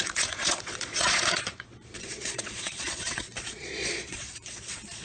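Paper wrapper of a baseball card pack torn open and crinkled, sharp crackling for the first second and a half, then a faint rustle of cards being handled.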